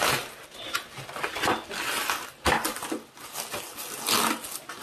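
Plastic cling film crinkling and crackling in irregular bursts as it is stretched and pressed down over a bowl.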